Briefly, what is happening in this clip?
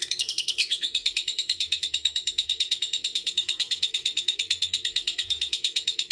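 Lovebird 'ngekek': one long, unbroken, very rapid high-pitched chattering trill.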